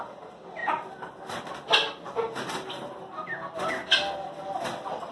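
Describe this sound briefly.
Aseel roosters clucking and calling, with short bursts of wing flapping and scuffling as they spar.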